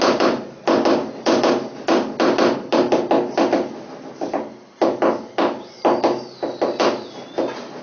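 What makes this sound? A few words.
mallet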